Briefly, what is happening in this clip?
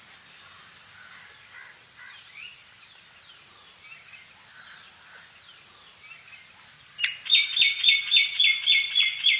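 Woodland ambience: a steady high-pitched insect drone with scattered faint bird chirps.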